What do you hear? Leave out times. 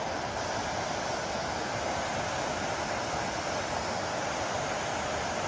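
Waterfall cascading over stepped rock ledges, a steady rushing of falling water.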